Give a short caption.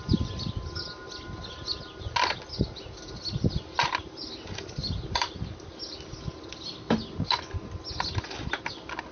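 Scattered sharp taps and knocks, about half a dozen loud ones, from a small child's stick and toys striking a plastic bucket and tiled ground. Birds chirp faintly in the background.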